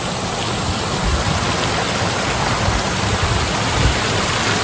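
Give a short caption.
Steady rushing roar of a large waterfall, Awamata Falls on the Yoro River, with a few low thumps.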